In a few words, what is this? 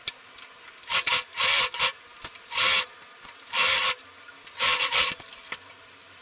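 fabric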